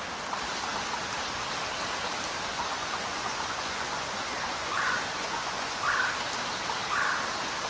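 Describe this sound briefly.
Steady rain falling, a dense even hiss.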